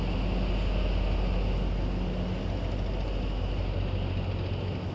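Diesel engine of a river passenger launch running loudly and steadily during an engine test, a constant low drone with no change in speed.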